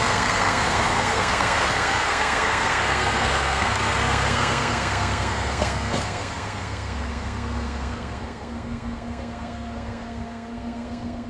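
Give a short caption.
KiRo 185-series diesel railcars pulling out of a station past the listener, their diesel engines working under power with wheels rumbling over the rails.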